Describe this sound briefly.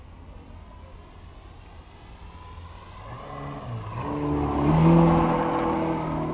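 Gas engine of a large-scale radio-controlled Extra 330 aerobatic plane.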